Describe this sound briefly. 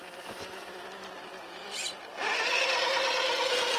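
Electric motor and gear whine of a 1/10-scale Traxxas TRX-4 High Trail RC truck running in high gear.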